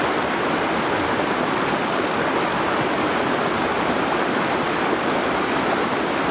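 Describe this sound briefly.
River whitewater rapid rushing steadily, a loud, even churning of water with no breaks.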